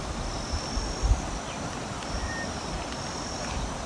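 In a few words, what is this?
insect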